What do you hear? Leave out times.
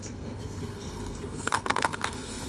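Biting into a block of chalk.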